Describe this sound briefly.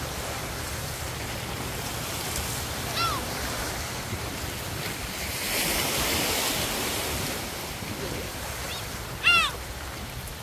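Sea waves washing on the beach, with wind rumbling on the microphone.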